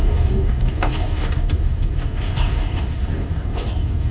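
A steady low rumble with a few faint knocks or steps.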